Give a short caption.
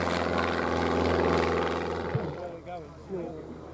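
Single-engine propeller light aircraft climbing out just after takeoff and passing low overhead. The engine and propeller grow louder, drop in pitch as it goes over.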